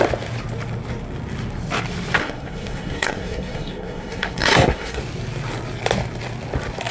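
Plastic packaging being pulled open by hand: a black plastic bag and bubble wrap crinkling and crackling in short, irregular bursts, the loudest a little past halfway.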